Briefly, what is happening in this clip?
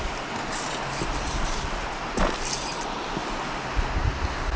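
River current and wind rumbling on the body-worn microphone, with a few light clicks from handling the rod and spinning reel.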